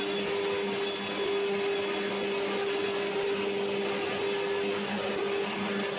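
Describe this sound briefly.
Commercial bone band saw running steadily while cutting pork leg: a constant motor hum with the blade's hiss over it.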